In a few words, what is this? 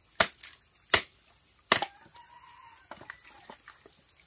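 knocks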